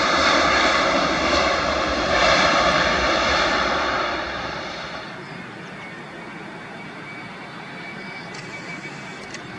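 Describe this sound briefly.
Boeing 737-800's CFM56-7B jet engines during landing and rollout: a rushing roar with steady whining tones.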